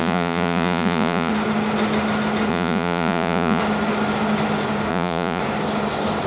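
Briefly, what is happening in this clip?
Athens Metro Line 1 electric train running, heard from inside the carriage: a loud, steady mechanical noise with a constant low hum.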